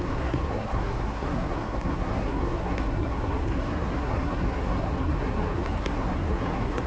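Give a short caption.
Single-cylinder motorcycle engine running at speed, its pitch holding steady with no shifts or revving, under heavy wind rush on the microphone.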